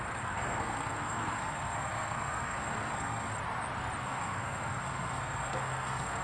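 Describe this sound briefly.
Steady outdoor background noise: an even hiss with a faint low hum that comes and goes.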